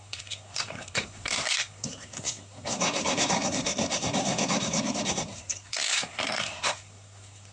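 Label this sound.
hacksaw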